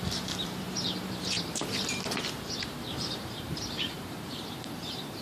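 Small birds chirping, many short high calls scattered throughout, with a few brief sharp clicks.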